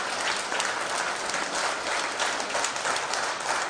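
Audience applauding: many people clapping at once, an even, steady patter.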